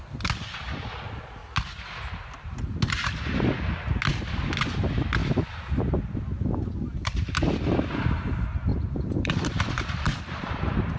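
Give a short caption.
Black-powder muzzle-loading muskets firing blank charges in scattered, irregular shots of varying loudness, over a steady low rumble.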